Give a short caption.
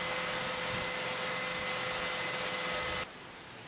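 Motor-driven fan or blower running steadily.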